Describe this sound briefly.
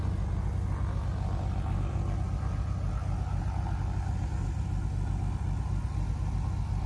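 Steady engine drone, constant in level: a Cessna 188 AG crop duster's piston engine idling on the ground, mixed with a small portable gasoline pump engine running.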